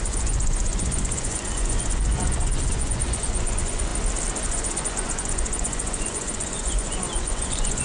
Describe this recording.
Salto de Castro, ambiencia diurna. Mapa sonoro do Rio Douro. Soundscape of Slato de Castro. Here the Douro meets Portugal for the first time. Douro River Sound Map